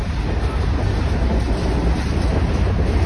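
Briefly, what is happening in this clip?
Covered hopper cars of a freight train rolling past close by: a steady, loud noise of wheels running on the rails.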